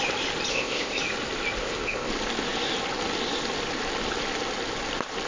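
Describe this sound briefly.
Large pot of curry boiling and bubbling over a wood fire, with a few sharp metal clanks.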